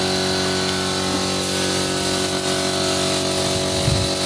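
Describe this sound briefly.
Air compressor motor running steadily, with the hiss of a compressed-air spray gun spraying a sealer coat.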